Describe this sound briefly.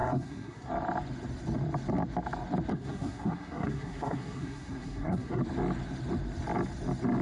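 Starboard 104L S-Type windsurf board sailing over chop: water slapping and rushing against the hull, with wind on the microphone.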